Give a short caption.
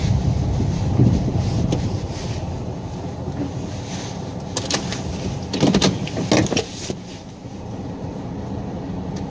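Inside a moving car.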